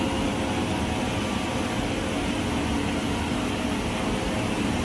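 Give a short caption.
Circular knitting machine for mink blanket and faux-fur carpet fabric running at speed.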